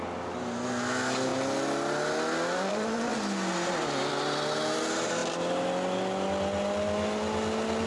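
Nissan S13 Silvia's engine heard from inside the cabin under acceleration on the track: the revs climb, dip sharply about three seconds in, climb steadily again, and fall near the end.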